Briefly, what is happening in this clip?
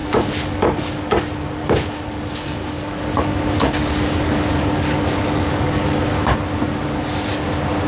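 Heavy Chinese cleaver chopping roast meat on a thick round wooden chopping block.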